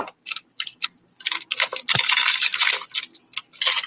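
Clear plastic wrapper on a pack of trading cards crinkling and crackling as it is peeled and torn open by hand. A few separate crackles come first, then dense crinkling from about one and a half seconds in, with a soft knock about two seconds in.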